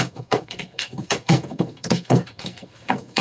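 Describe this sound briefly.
Quick-release clip latches on a wooden shipping crate being unfastened by hand: a string of irregular sharp clicks and knocks, with a few louder snaps among them.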